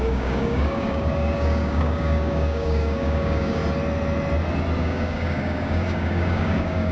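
Bobcat Toolcat 5600's diesel engine running steadily while driving its hydraulic brush-cutter attachment, with a steady whine that steps up a little about half a second in.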